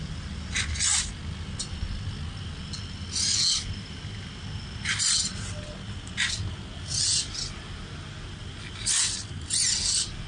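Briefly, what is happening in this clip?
Small blue hobby micro servos pulling the string tendons of a homemade bionic hand's fingers: each move gives a short, high-pitched buzzing whir of the servo gears, repeating irregularly about fifteen times.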